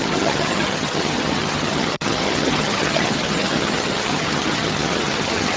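Steady rushing of the Datanla waterfall, an even hiss of falling water. It cuts out for an instant about two seconds in.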